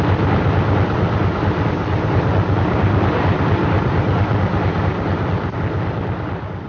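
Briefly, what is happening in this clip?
Battle noise on an old film soundtrack.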